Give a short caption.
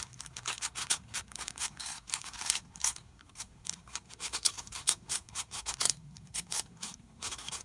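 MGC 7x7 speedcube, unlubricated and dry, having its layers turned by hand: a steady stream of irregular plastic clicks and clacks as the turns snap into place.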